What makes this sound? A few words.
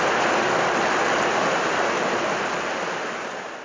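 rushing noise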